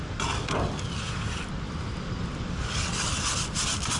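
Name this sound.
pizza peel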